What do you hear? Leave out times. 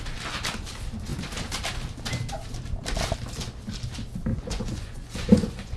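A litter of German Shorthaired Pointer puppies scrambling about, claws clicking and scuffling on a hardwood floor and paper sheets, with a few brief puppy whimpers.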